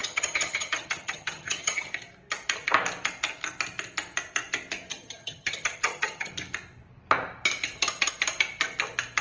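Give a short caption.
Metal fork beating egg in a ceramic bowl.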